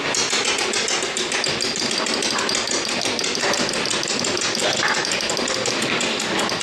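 Many piglets' hooves clicking rapidly and irregularly on a slatted pen floor as the young pigs move about.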